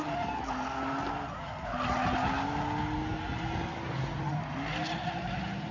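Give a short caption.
Drift cars sliding through corners: engines revving up and down with the throttle as they hold the slide, over tyres squealing.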